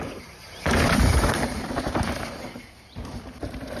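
Mountain bike passing close on a dry dirt trail: a sudden rush of tyre-on-dirt noise about a second in, fading away over the next two seconds.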